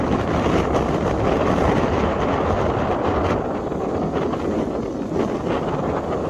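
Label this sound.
wind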